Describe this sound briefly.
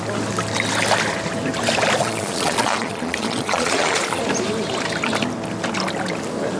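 Shallow water splashing and sloshing as people wade in and handle a wooden canoe at the water's edge.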